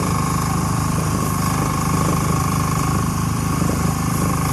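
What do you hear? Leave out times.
Small engine of a JPC PC10 mini excavator running steadily at an even pitch while the machine travels on its tracks.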